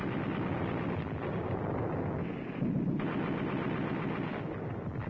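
A continuous rapid rattle of machine-gun and rifle fire, battle sounds on the newsreel's sound track, with a heavier blast about three seconds in.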